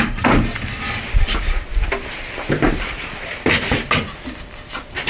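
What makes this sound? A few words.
handling knocks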